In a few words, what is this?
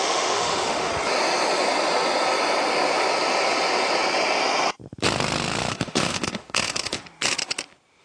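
gas torch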